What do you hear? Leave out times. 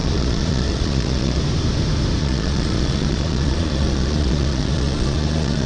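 Loud, steady engine and airflow noise of a military transport plane in flight, heard from inside its cargo hold.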